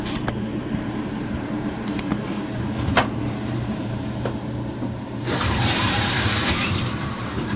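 Bathtub tap turned on about five seconds in, water running hard into the tub to fill it for a dog's bath. Before that, a steady low hum with a few faint clicks.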